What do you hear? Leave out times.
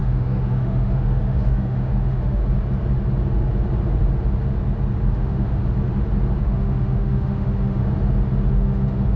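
Steady road noise inside a car's cabin cruising at highway speed, about 60–65 mph: a constant low drone.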